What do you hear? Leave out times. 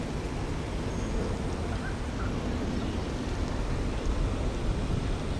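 Steady low rumble of wind buffeting the camera microphone, with no distinct event standing out.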